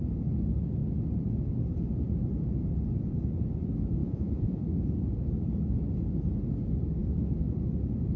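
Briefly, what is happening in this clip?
Steady low rumble of an Airbus A320 in flight, its engines and rushing air heard inside the passenger cabin.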